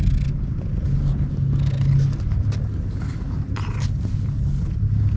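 Domestic cat purring steadily while it is stroked, a low, even purr picked up close.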